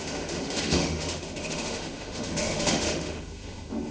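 Ace Elevators passenger lift car travelling upward: a steady low running hum from the moving car and its machinery, with a short knock about a second in.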